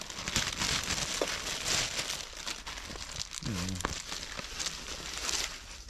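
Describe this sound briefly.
Crinkling and rustling of handbags being handled and shown, coming in repeated short bursts.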